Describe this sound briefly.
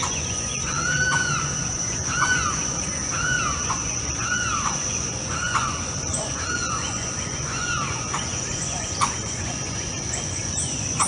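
Limpkin calling.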